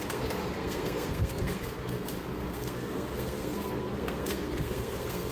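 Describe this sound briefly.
Short repeated scrapes of a hand tool pressing epoxy grout into floor-tile joints, over a steady mechanical hum like a fan.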